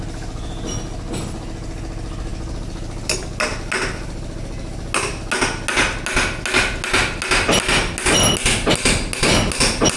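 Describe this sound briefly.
Claw hammer driving nails through a wooden scaffold upright into a concrete-block wall, each blow a sharp metallic ring. A few scattered blows come first.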